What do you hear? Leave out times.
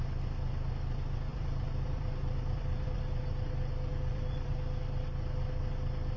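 Steady low rumble of a car driving, heard from inside the cabin, with a faint steady hum above it.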